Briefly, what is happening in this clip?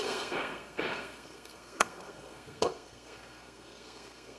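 Small handling sounds at a workbench: two short swishes.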